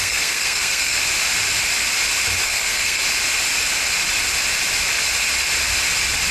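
Small waterfall pouring into a shallow rocky creek: a steady, even rush of falling and running water.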